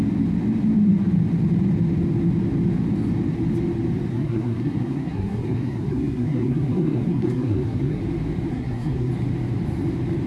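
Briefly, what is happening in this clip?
Boeing 777-300ER's GE90-115B engines at taxi power, heard from inside the cabin over the wing as a steady low drone.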